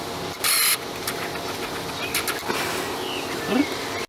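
Outdoor background with birds chirping now and then. A short, loud hiss lasting about a third of a second comes just under a second in.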